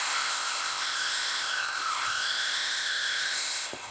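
Handheld circular saw cutting along the edge of a solid wood door, a steady high whine of the blade in the wood. It stops cutting near the end and the sound drops away.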